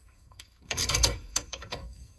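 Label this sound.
wrench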